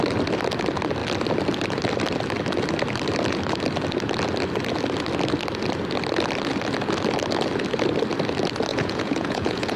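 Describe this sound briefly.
Steady, dense crackling hiss with no distinct sounds standing out of it.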